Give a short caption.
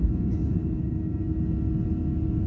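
Boeing 737-800's CFM56-7B turbofan engines at takeoff thrust, heard from inside the cabin: a loud steady roar over a steady hum.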